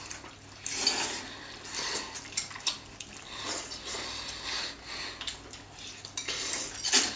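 Several people eating noodles from bowls: utensils clicking and scraping against the bowls now and then, with slurping between, a few sharper clicks near the end.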